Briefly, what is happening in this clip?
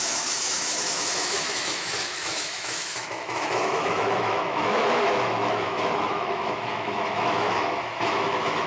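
Twin-turbocharged 632 cubic-inch big-block V8 running on an engine stand and being revved up and down.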